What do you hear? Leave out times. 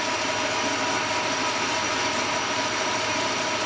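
Metal lathe running steadily under power feed, taking a finishing cut along a small pin.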